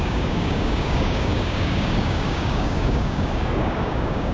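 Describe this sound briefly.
Ocean surf breaking and washing across the sand shallows: a steady rush of water, with wind rumbling on the microphone.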